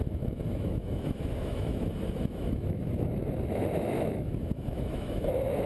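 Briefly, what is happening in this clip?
Loud, steady wind rush on the microphone from the airflow of a paraglider in flight, with a few swells in its pitch.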